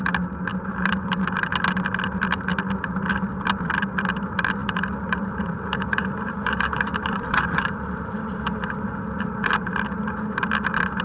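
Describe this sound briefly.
Wind and road noise on a handcycle-mounted action camera while riding on tarmac: loud, steady noise with frequent small clicks and rattles from the handcycle.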